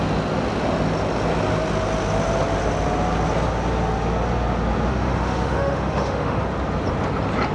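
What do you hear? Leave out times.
Diesel engines of a Hitachi crawler excavator and a Fendt 820 Vario tractor running steadily as the excavator digs earth and loads it into a dump trailer.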